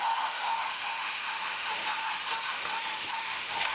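Battery-powered toy train's small electric motor and gearbox whirring steadily, with a few sharp clicks.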